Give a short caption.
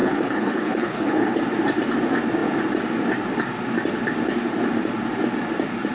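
Fireworks going off in a dense barrage: a continuous rumble of many bursts with sharp cracks and pops through it.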